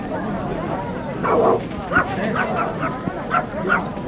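A dog barking in a string of short barks, the first a little longer, over background crowd chatter.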